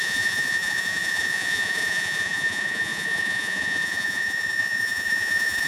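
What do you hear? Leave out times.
Grumman F-14 Tomcat fighters taxiing at low power: their jet engines give a steady high-pitched whine over a broad rush of noise.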